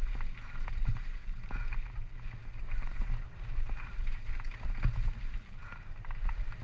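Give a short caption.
Orange Alpine 160 mountain bike descending a rough dirt trail at speed, heard from a helmet-mounted camera: wind buffeting the microphone as a steady low rumble, with tyres and frame clattering over bumps and roots in a stream of rapid knocks.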